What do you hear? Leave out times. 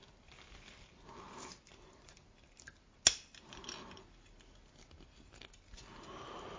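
Røde PSA1 studio boom arm being bent and swung by hand, its metal joints clicking and knocking.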